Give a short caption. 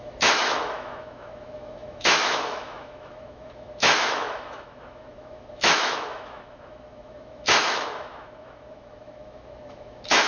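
Arminius .22 LR revolver fired double action.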